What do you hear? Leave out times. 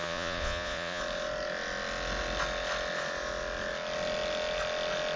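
Cordless Heiniger dog clipper running with a steady high-pitched hum while trimming the hair between a dog's paw pads, with scattered small ticks as the blade works over the pads.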